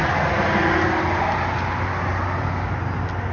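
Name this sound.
thunder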